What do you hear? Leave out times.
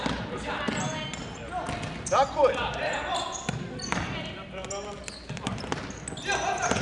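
Futsal game in a gym: players and spectators shouting, with sharp knocks of the ball being kicked and bouncing on the hardwood floor, all echoing in the hall.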